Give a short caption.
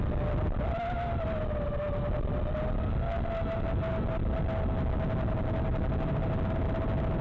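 FPV quadcopter's motors whining steadily in flight under a loud, dense rushing hiss.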